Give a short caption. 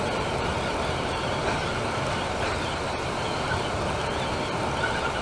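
Temsa Maraton coach cruising on a motorway, heard from inside the passenger cabin: a steady, unchanging wash of road and engine noise with a faint whine.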